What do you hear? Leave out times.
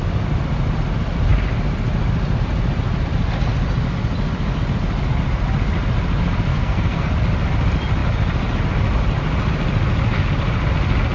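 Tracked excavator's diesel engine running steadily with a deep rumble.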